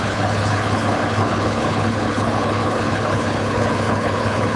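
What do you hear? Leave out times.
Hitachi Zaxis hydraulic excavator's diesel engine running steadily as the machine digs and carries soil.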